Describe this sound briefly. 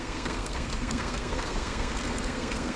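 Mountain bike rolling down a dirt singletrack: the tyres rumble over dirt and small rocks and the bike rattles, with wind buffeting the microphone.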